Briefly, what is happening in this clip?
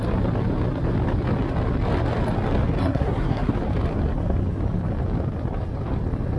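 Motorcycle engine running steadily while riding at an even speed. Its low hum holds constant, with a rushing noise over it.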